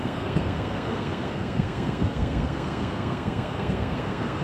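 Wind buffeting the microphone over the steady wash of sea surf breaking at the foot of chalk cliffs below.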